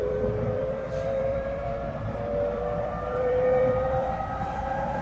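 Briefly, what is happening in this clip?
Tsukuba Express TX-1000 series electric train heard from on board, its traction motors whining in several tones that rise steadily in pitch as the train accelerates, over a low rumble of the running gear.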